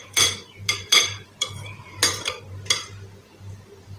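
Metal spoon clinking against a cut-glass bowl as cream is spread over set custard: about six sharp clinks in the first three seconds, then quieter.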